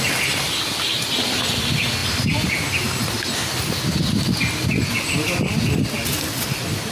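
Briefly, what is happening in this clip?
Outdoor ambience of faint insect and bird chirping.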